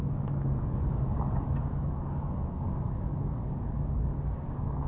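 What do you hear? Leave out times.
Steady low outdoor rumble with a low hum, like distant traffic, and a few faint clicks.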